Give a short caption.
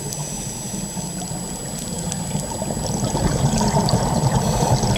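Scuba diver breathing through a regulator underwater.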